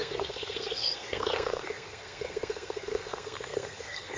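Birds chirping and singing, with a repeated low, pulsing animal call beneath that comes in short spells, the clearest about one and a half seconds in.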